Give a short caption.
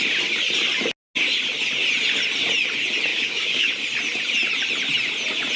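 A large flock of young chickens peeping: many high, short, falling chirps overlapping in a continuous chorus. The chorus is broken by four brief silences.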